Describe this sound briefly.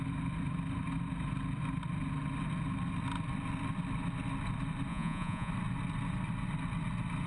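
Motorcycle engine running steadily at low riding speed, heard from on board the bike.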